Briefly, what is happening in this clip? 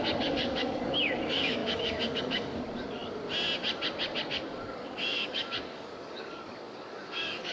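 Birds calling: high chirps.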